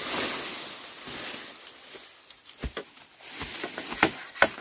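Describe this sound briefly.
Machete chopping at bamboo stems and brush.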